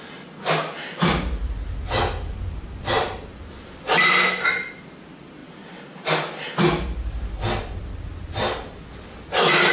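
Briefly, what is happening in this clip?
A man breathing hard through kettlebell jerk repetitions.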